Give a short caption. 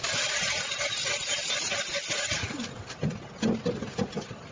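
Scattered knocks and clatter of hand work on a stainless-steel cabinet.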